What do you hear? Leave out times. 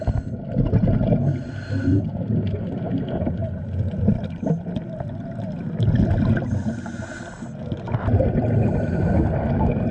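Scuba diver's breathing on a regulator, recorded underwater: a short hiss on each inhale.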